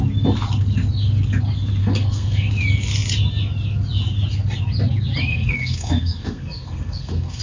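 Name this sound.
rooster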